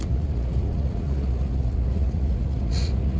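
Steady low rumble of a car driving on a snow-covered road, heard inside the cabin: tyre and road noise with the engine. A brief sharp click about two and a half seconds in.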